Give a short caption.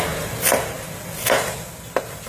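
Kitchen knife slicing shallots on a white plastic cutting board.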